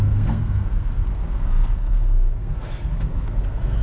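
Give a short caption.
Inside the cab of a moving Isuzu NLR light truck: the diesel engine running under way with road noise, its pitch shifting as speed changes, and a few sharp clicks.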